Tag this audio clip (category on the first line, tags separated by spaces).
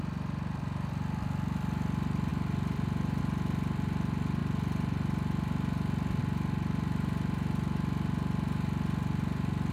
Sound effects > Other mechanisms, engines, machines
diesel generator machine